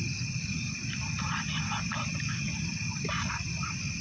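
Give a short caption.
Steady, even chirring of night insects.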